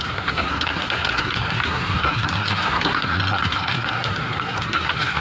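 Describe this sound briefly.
Heavy rain falling steadily: an even hiss with many fine ticks of drops hitting surfaces.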